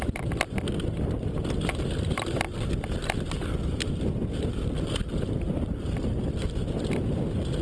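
Wind buffeting the microphone of a rider-mounted action camera on a fast downhill mountain bike run, a constant low rumble. Over it the bike rattles and knocks many times as it hits bumps on the dirt trail.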